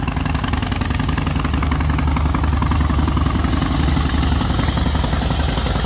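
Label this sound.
motorcycle engine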